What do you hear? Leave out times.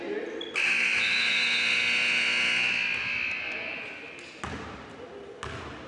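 Basketball being dribbled on a hardwood gym floor, with sneakers squeaking and players calling out in a large echoing hall.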